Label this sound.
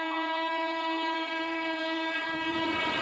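train horn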